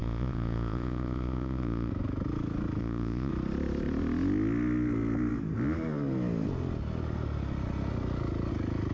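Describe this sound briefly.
Motocross dirt bike engine heard from the bike itself, revving up and down hard in the first part.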